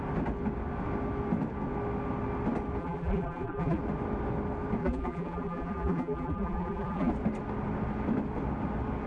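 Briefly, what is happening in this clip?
Inside a JR 205 series 600 subseries electric motor car (MoHa 204-602) running along the line: the whine of its traction motors with externally mounted cooling fans slowly rises in pitch as the train gathers speed. It sits over a steady rumble of wheels on rail, with scattered sharp clicks.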